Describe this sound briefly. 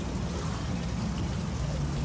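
Steady patter of rain, with faint distant voices.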